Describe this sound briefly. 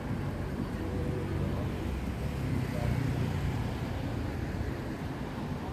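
Street traffic: motorbike and car engines running and passing, a continuous low rumble that swells and fades.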